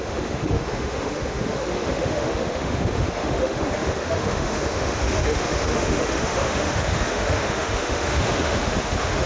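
Steady rushing roar of the Athirappilly waterfall, with wind buffeting the microphone; the hiss of the water grows a little brighter about halfway through.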